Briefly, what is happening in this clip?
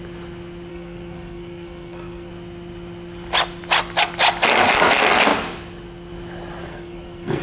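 Cordless drill driving a screw through a metal fascia bracket into a timber frame: a few short trigger blips.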